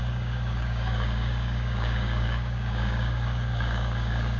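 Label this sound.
bulldozer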